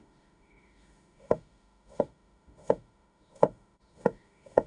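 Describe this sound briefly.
Kitchen knife chopping broccoli on a cutting board. A few scattered knocks come first.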